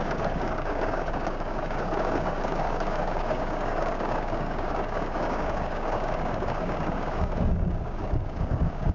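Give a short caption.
Steady rain heard from inside a car: a dense, even hiss.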